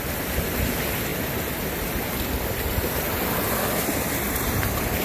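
Sea surf washing against a rocky shoreline, with wind buffeting the microphone in a steady low rumble.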